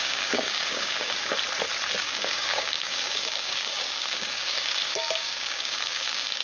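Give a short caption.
Pork belly, enoki mushrooms and green pepper sizzling in a hot wok while being stir-fried with wooden chopsticks.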